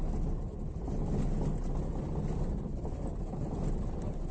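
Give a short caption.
Steady low rumble of a vehicle driving slowly along a paved street: engine and road noise.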